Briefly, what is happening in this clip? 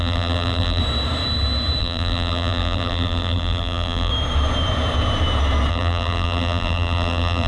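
MiG-15 jet engine running steadily: a deep rumble under a high turbine whine.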